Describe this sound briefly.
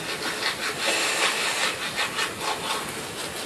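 Manual toothbrush scrubbing teeth with toothpaste: faint, quick back-and-forth brushing strokes.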